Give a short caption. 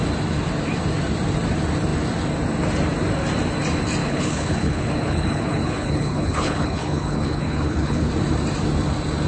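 Bedding production-line machinery laying fibre wadding onto a conveyor, running steadily: a constant drone with a strong low hum and a faint high whine.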